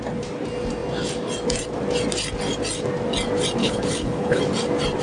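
Kitchen knife sawing back and forth along the side of a horse mackerel, shaving off the hard row of scutes (zeigo) near the tail: a quick series of short, rasping scrapes of blade on skin and scales.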